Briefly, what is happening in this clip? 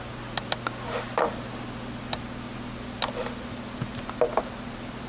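Clicks of a computer keyboard and mouse being operated: a dozen or so short, irregular clicks.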